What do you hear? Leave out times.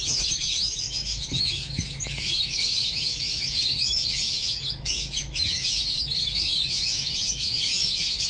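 Caged lovebirds chattering and squawking, a dense, unbroken high-pitched din of many birds at once.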